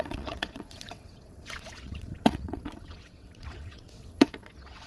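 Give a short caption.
Shallow muddy water sloshing and splashing as hands grope through it and legs wade.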